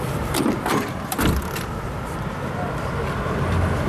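Steady background hubbub of voices and outdoor noise at an exhibition, with three short, sharp knocks close to the microphone about half a second in.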